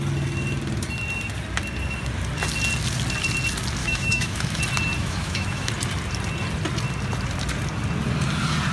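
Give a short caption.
Bột chiên frying and sizzling in oil on a large flat pan, with metal spatulas clinking and scraping on the pan as the cake is cut, turned and lifted.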